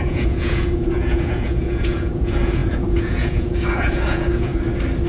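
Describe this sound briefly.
A man breathing hard while exercising, with several short, noisy breaths spread through, over a steady low hum.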